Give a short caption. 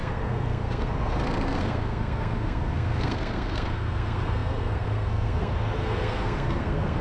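Motorbike engine running steadily under way, with a constant hum of road and wind noise and a few brief swells of passing traffic.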